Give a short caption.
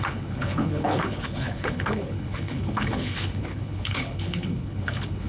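Paper and plastic being handled: the pages of a CD lyric booklet turned and a photo card moved onto a plastic CD case. Soft rustles with scattered sharp ticks.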